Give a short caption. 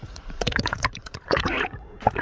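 Water sloshing and gurgling close to the microphone, broken by many irregular splashes and knocks.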